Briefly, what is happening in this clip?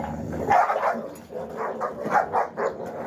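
Alabai puppies growling at each other as they scuffle at the food bowls, with sharp bark-like yaps cutting through.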